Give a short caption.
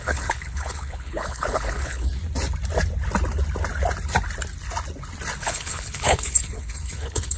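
A dog splashing and wading in a shallow stream, with scattered short splashes and knocks as it grabs and drags a long stick through the water.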